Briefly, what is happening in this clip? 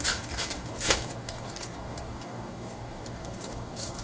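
Trading cards and foil pack wrappers handled on a table.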